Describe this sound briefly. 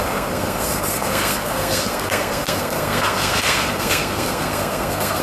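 Marker pen writing on a whiteboard: faint scratchy strokes of the tip across the board, with a few short sharp taps.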